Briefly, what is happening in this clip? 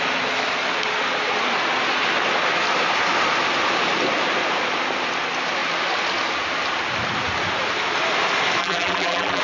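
Heavy rain in a storm by the sea: a steady, even hiss with a few faint sharp ticks.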